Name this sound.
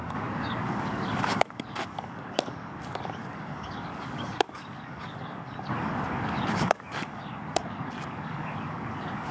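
softball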